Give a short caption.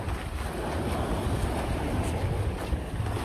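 Wind buffeting the microphone in a heavy, uneven low rumble, over the steady wash of small waves breaking on a sandy beach.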